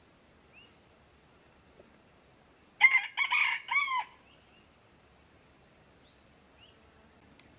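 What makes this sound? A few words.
rooster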